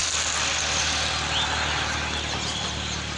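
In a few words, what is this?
outdoor ambience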